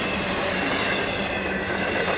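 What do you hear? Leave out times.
Double-stack intermodal freight train rolling past: a steady rumble of steel wheels on rail with a wavering high wheel squeal and scattered wheel clicks.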